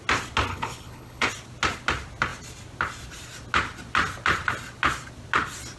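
Chalk tapping and scratching on a chalkboard as symbols are written: about fifteen short, sharp strokes at uneven intervals.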